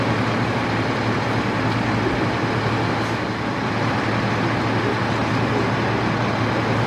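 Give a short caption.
Steady traffic and engine noise from vehicles idling and passing on a wet road, with a low steady engine hum underneath.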